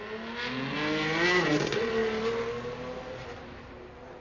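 An 800 hp big-single-turbo BMW 335i Touring's turbocharged straight-six revving hard under full acceleration. The pitch rises for about two seconds to the loudest point, drops sharply, then fades as the car moves away.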